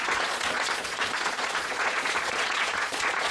Sound effects > Human sounds and actions
Applause bus
applause, cheer, clap, crowd, FR-AV2, freesound20, indoor, mixed, NT5, processed, Rode, solo-crowd, Tascam, XY